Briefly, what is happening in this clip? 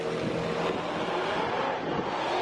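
Drag-racing car engines at high revs on the strip. A car runs down the track.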